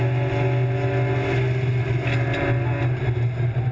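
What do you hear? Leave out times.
BMW E36 325's M50 inline-six race engine, heard from inside the stripped cabin, pulling hard with rising revs.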